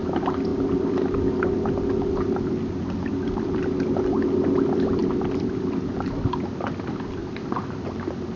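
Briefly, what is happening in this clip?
Small waves lapping and splashing against the rocks at the water's edge in many short irregular splashes.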